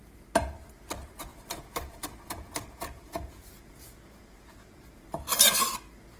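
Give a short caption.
Chinese cleaver chopping garlic on an end-grain wooden cutting board.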